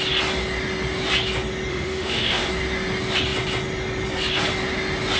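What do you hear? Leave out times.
Model beam engine running on air blown by a vacuum cleaner.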